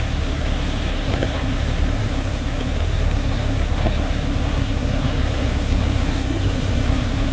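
Ford Bronco Sport crawling slowly over a rocky dirt trail: the engine runs low and steady, with small clicks of gravel and stones under the tyres.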